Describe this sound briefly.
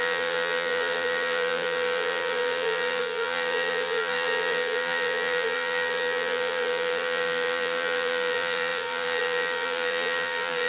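Makita trim router spinning at full speed as the CNC router's spindle, cutting an MDF spoil board under G-code, with a steady high whine over a constant rush of cutting noise.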